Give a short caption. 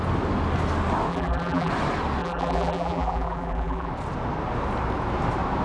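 Portland MAX light rail trains standing at a station platform: a steady hum and rumble from the trains with outdoor noise, and scattered light clicks.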